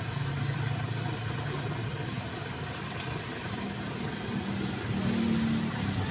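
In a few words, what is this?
road traffic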